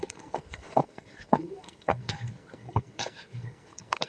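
A toddler sucking and swallowing from the spout of a plastic drinking bottle: faint, irregular small clicks and mouth smacks.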